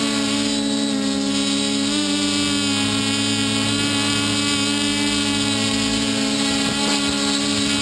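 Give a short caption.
Hexacopter's six electric motors and propellers running with a steady, pitched drone, heard from the craft's own camera.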